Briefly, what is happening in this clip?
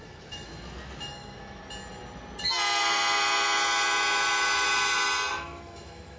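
Diesel locomotives hauling a covered hopper car pass close by, engines running and the wheels clicking at a steady rhythm over the rail joints. As the train pulls away the locomotive horn sounds the grade-crossing signal: long, long, short, long.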